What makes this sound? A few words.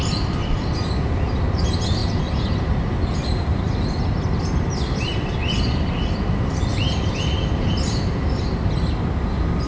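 bird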